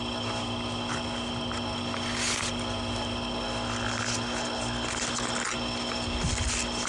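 Crackles of paper being unfolded and handled, a few sharp crinkles with the loudest about five seconds in, over a faint steady hum.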